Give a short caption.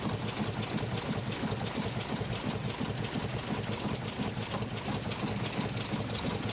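Small steam launch engine running steadily on the water: a fast, even beat over a hiss of water and wind.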